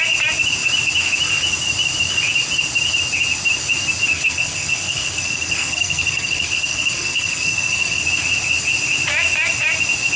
Frogs chirping, Insects sounds, Wetland
Zoom H2n MS+ XY
Puli Township, 桃米巷11-3號, 10 August 2015